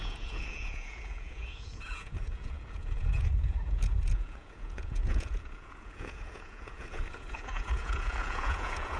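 Land yacht running across beach sand: wind rumbling in gusts on the GoPro's microphone, strongest around the middle, with scattered clicks and rattles from the cart and sail rig.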